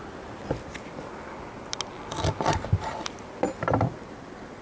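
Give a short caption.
Kitchen knife cutting raw chicken drumsticks on a wooden chopping board, the blade knocking on the wood: a few single knocks.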